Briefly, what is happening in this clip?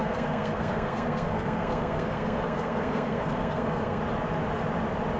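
Sapporo Municipal Subway 8000-series train running at speed through the tunnel between stations, heard inside the car: the steady rumble of its rubber tyres on the track.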